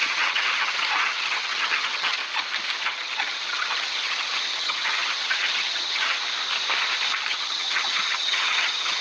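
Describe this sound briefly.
White-nosed coatis rustling and crackling through dry leaf litter, many small clicks and scuffs over a steady high insect hiss of the rainforest.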